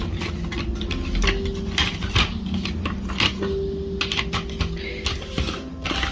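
Cardboard jigsaw puzzle pieces being handled and set down on a wooden floor: a run of irregular light clicks and taps, the sharpest about one and a half to three seconds in.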